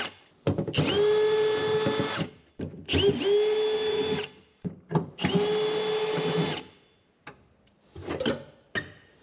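Cordless drill boring through the car's sheet-steel floor pan, running in four short bursts of one to two seconds, the motor spinning up quickly to a steady whine each time. From about six and a half seconds in, light knocks and clatter as the drill is handled and set down on the metal floor.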